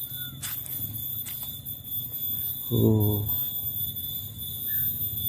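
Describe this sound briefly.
Steady high-pitched insect chorus, several thin tones held without a break.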